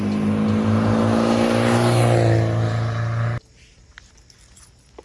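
Honda Fusion 250 scooter's single-cylinder engine running through an American Classic dual exhaust. The exhaust note swells to its loudest about one and a half seconds in, then cuts off abruptly.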